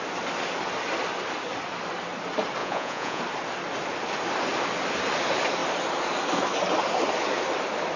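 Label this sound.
waves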